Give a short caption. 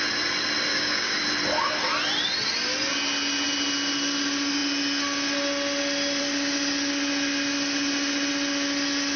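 CNC milling spindle at 17,000 rpm running an 8 mm ball-end mill on a finishing pass through wood.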